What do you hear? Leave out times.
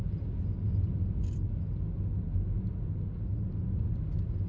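A car driving at a steady speed: an even, low rumble of road and engine noise.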